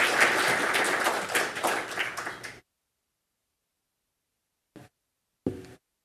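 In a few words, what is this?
applause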